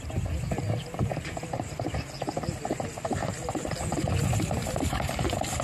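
Hoofbeats of a horse galloping on dry, sandy ground, a quick, irregular run of thuds that grows louder about three and a half seconds in.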